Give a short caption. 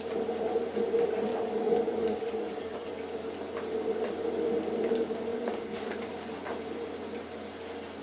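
Pages of a large hardcover book being handled and turned.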